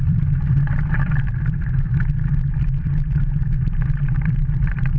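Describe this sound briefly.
Steady low rumble of a wheeled dog kart rolling over a rough gravel and snow track, heard from a camera mounted on the kart.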